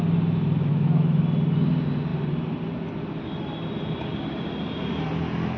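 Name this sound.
motor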